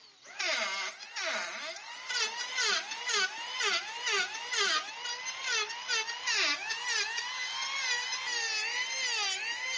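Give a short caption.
Electric hand planer shaving the cut end grain of a tree stump in repeated passes; its motor whine drops and recovers with every stroke as the blades bite. After a short pause, a spinning abrasive disc on a power tool runs steadily against the bark of a log.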